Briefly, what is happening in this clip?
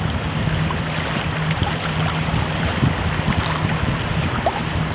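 Shallow incoming tide rippling and lapping close to the microphone, with small plips and trickles of water, under steady wind rumbling on the microphone.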